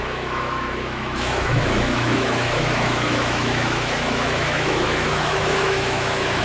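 Landa portable hot-water pressure washer with its gasoline engine running steadily. About a second in, the trigger is pulled and the high-pressure spray from the wand starts hissing, continuing over the engine's steady running.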